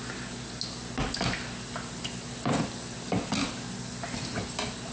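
About five short knocks and clicks, some in quick pairs, as an aluminium part on a wire hanger is moved about in a plastic bin of caustic soda solution, over a faint steady low hum.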